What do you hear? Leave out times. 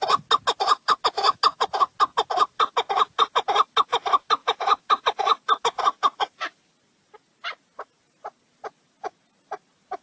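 Partridge calling.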